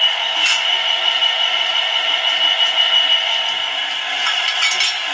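Bachmann Class 66 model locomotive's DCC sound decoder playing a diesel engine sound through the model's small speaker, steady and thin with no bass, over a few sharp clicks and rattles, with a cluster of them near the end.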